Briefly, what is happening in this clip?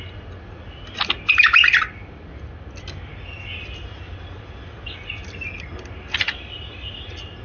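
Caged white-eared bulbul calling.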